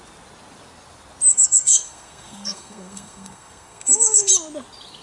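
Small bird calling twice, each time a quick run of four or five high, falling notes, the runs about two and a half seconds apart. A lower call rises and falls under the second run.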